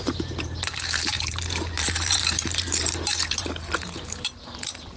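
Metal spoon stirring and scooping through ice cubes and milk in a glass bowl: quick clinks and scrapes against the glass and ice, thickest from about a second and a half to three and a half seconds in, with a few single clinks after.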